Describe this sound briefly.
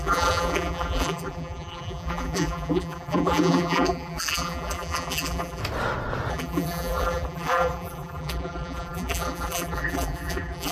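Adjustable wrench clinking and scraping against the brass flare nuts and service valves of an air-conditioner outdoor unit: irregular sharp metallic clicks and knocks, some in quick clusters.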